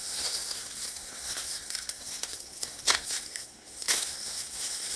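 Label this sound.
rustling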